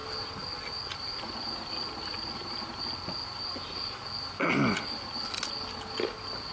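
Crickets chirring steadily in one high tone. About two-thirds of the way through comes a sudden loud crunch, then a few smaller crunches from chewing a raw vegetable stick close to the microphone.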